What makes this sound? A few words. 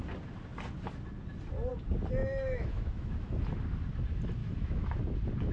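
wind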